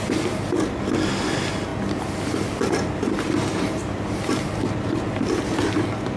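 Wooden spatula stirring sugar-coated nuts in a stainless steel saucepan: faint, irregular clicks and scrapes as the nuts knock against the pan while their sugar coating caramelizes.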